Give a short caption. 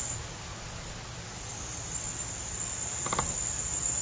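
Crickets chirping in a dense, steady, high-pitched chorus that runs without a break.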